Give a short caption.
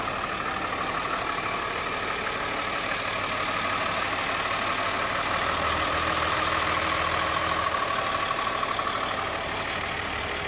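Diesel engine of an Isuzu FVM 1400 truck idling steadily.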